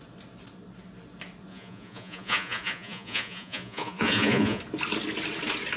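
A few light clicks and taps, then water splashes out suddenly about four seconds in and keeps running.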